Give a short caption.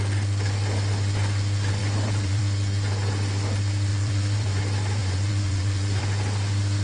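Drill press running with a straight router bit in its chuck, milling a groove along a wooden strip.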